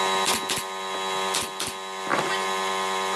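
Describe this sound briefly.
A steady motor hum, from an air compressor, runs with a few light wooden knocks as pine slats are laid on the frame.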